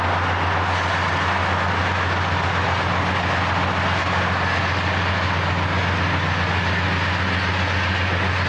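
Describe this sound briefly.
A disabled Amtrak bilevel passenger train is towed slowly over a railway bridge by a diesel locomotive.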